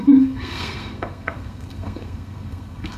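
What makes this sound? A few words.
voice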